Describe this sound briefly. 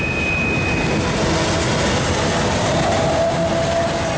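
Empty double-stack intermodal well cars of a freight train rolling past with a steady rumble of wheels on rail.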